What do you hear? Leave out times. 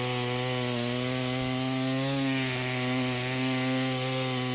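Small gas-engine mini tiller running steadily while tilling soil, its pitch wavering slightly now and then.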